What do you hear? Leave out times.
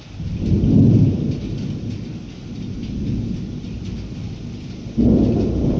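Rolling thunder.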